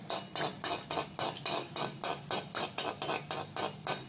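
Perforated metal skimmer stirring hot oil in a metal kadai, clinking and scraping against the pan in a quick, even rhythm of about three to four strokes a second, while gulab jamun dough balls fry.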